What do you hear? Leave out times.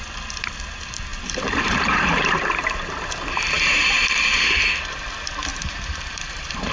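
Scuba diver breathing through a regulator underwater: a hissing inhale.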